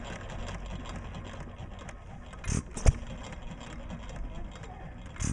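1924 Fairbanks-Morse Z 2 hp single-cylinder hit-and-miss engine running, coasting on its flywheels between firings. It fires twice, about three seconds in and again near the end, each a sharp double bang.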